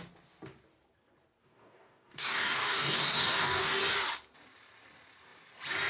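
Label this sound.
drill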